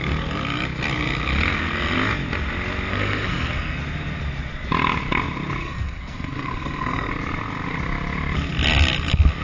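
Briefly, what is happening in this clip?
Enduro motorcycle engine revving up and down as the bike is ridden hard over a dirt trail, heard from a camera mounted on the bike, with several sharp knocks and clatter from bumps along the way.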